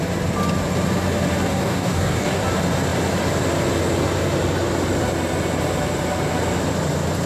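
Bimo Extreme crawler rice combine harvester running steadily under load while cutting and threshing standing rice: a constant low mechanical drone.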